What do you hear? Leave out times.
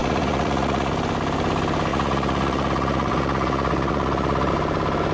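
Small wooden passenger boat's engine running steadily with a fast, even pulse.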